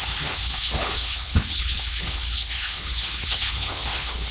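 Steady sizzling hiss of food frying in a pan in the background, with a faint click about one and a half seconds in.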